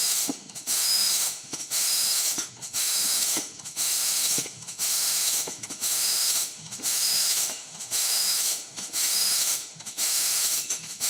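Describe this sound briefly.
Fiber laser tube cutting machine cutting a 20×1 mm stainless steel round tube piece after piece.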